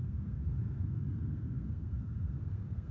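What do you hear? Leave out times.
A steady, deep rumble with nothing else over it.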